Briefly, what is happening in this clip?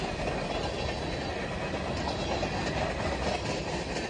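Covered hopper cars of a CSX grain train rolling past close by: a steady rumble with the wheels clacking over the rail joints, swelling and easing a little as the cars go by.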